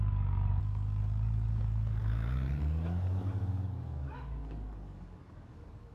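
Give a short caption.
A car engine bursting into loud acceleration as the car pulls away.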